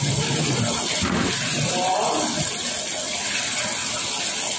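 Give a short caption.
Watery chilli sauce with tempeh and salted fish simmering in a frying pan over a gas flame, a steady bubbling hiss, while a silicone spatula stirs and scrapes through it. The spatula knocks against the pan a few times.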